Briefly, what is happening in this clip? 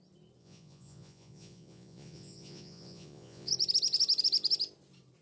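A caged male scarlet minivet calling.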